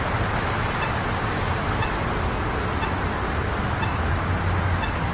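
Steady low rumble of road traffic and wind, with faint high pings repeating about once a second.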